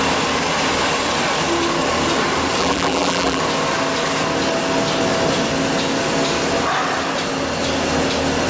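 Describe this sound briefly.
Haas SL-20 CNC lathe running: a steady machine whir with several steady tones held under it, unchanging in level.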